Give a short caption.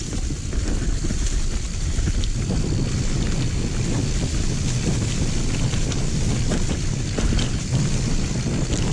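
Mountain bike descending a dirt singletrack: wind rushing over the microphone, with the tyres rolling over packed dirt and dry leaves and occasional clatters from the bike over bumps.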